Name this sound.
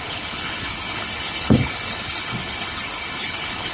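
frying food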